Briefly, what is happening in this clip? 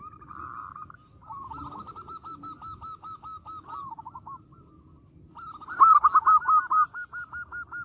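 Zebra dove (perkutut) cooing.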